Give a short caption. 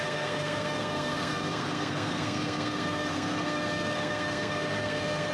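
Horizontal side spindle of a CC-M1325AC3 CNC door-making router running steadily with a constant whine while its bit mills into the edge of a wooden door panel.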